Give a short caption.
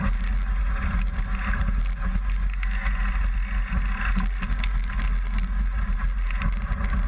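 Mountain bike riding down a rough forest trail, heard through a camera mounted on the bike.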